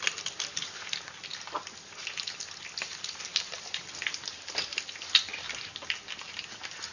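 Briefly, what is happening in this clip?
Several Sphynx kittens eating wet cat food from steel bowls.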